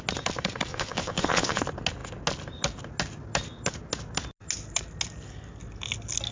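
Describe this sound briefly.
Sharp taps and clinks of hands at a stainless steel bowl as an egg is cracked into it.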